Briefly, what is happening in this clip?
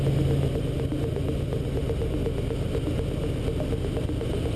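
Robinson R44 helicopter in flight, heard inside the cabin: a steady engine and rotor drone with a fast, even chop.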